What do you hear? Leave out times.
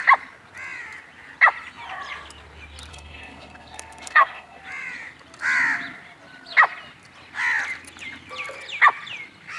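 Grey francolin calling.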